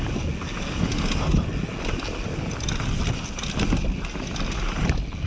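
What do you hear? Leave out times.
Mountain bike descending a dirt trail at speed: wind rushing over the camera microphone, tyres rolling over dirt and loose rock, and frequent clattering knocks from the bike over bumps.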